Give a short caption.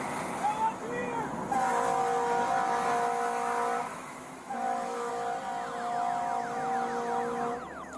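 A house exploding close by.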